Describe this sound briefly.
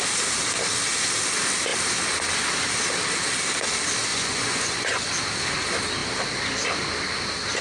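Chopped vegetables frying in oil in a pan, a hissing sizzle that slowly fades.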